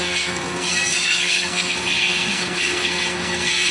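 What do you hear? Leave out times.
Powered cutting machine running steadily as it cuts sicklebush, with a constant engine note under a noisy cutting hiss.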